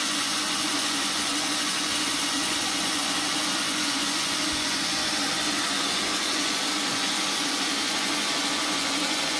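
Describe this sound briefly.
Band sawmill running steadily: an even, unbroken mechanical hum with a strong hiss over it.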